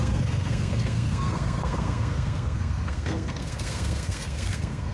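Steady low engine-like rumble, like nearby traffic, with a few faint knife scrapes and taps on a coconut's shell as it is cut open.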